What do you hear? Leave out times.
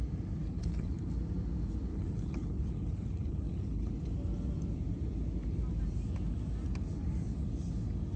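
Airliner cabin noise from a window seat during the descent to land: a steady, loud, low rumble of the jet engines and the airflow over the fuselage.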